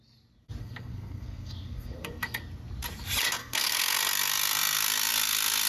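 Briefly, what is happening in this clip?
Cordless impact wrench hammering as it drives the front strut's lower mounting bolts at the knuckle.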